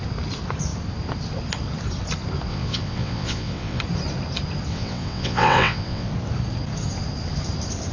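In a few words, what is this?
insect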